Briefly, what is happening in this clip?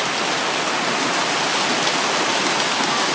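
Dense hail pelting down and rattling on the street, cars and metal railings, a heavy, continuous patter full of small sharp impacts.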